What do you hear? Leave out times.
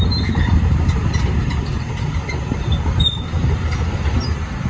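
Hyundai R230L tracked excavator's diesel engine running steadily with a deep hum while the machine swings its upper structure and works its boom and arm.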